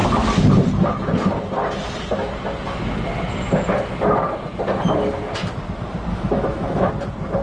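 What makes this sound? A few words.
pinsetter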